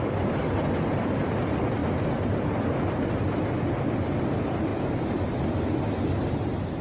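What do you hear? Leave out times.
Mountain stream rushing over rocks in small cascades: a steady rush of running water.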